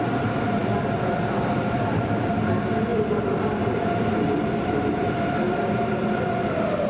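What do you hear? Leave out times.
Deutsche Bahn ICE 3 high-speed electric train moving slowly along the platform, its steady two-tone electric whine over a running rumble.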